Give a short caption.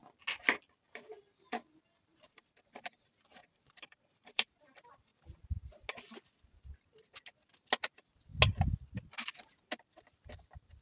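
Pliers clicking and scraping on the metal crimp tabs of a radiator's core header as they are bent back one by one to clamp a new plastic tank in place: irregular sharp clicks.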